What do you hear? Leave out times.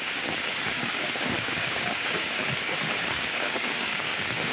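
Muddy floodwater rushing steadily down a hill-stream cascade swollen by monsoon runoff.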